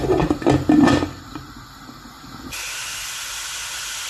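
Metal clinks and knocks of a pressure cooker lid being fitted, then, after a short lull, a steady hiss of steam escaping from the closed pressure cooker's weight valve that starts suddenly.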